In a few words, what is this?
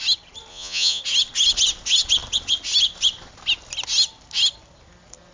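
sparrows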